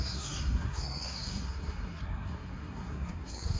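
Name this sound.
bird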